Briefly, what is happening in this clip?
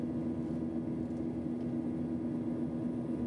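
Airliner cabin noise during the climb after takeoff: a steady rush of engines and airflow with a constant low two-note hum.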